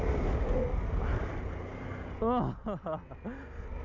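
Harley-Davidson Pan America 1250's V-twin engine running as the motorcycle is ridden on a dirt track, with steady wind noise over it. The rider laughs about two and a half seconds in.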